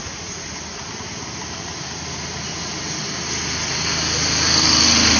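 A motor vehicle's engine running with a steady low hum, growing louder over the last two seconds.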